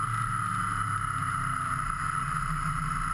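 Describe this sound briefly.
Engine of a road vehicle heard from on board while it cruises at a steady speed, with constant road and wind noise.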